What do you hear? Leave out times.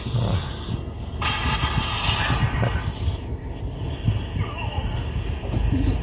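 Low rumble of a car creeping along, heard from inside the cabin.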